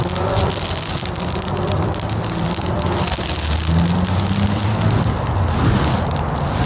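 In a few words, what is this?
fire poi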